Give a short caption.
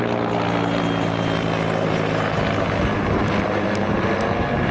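Bell CH-146 Griffon helicopter flying past overhead, its rotor and turbine sound steady and loud.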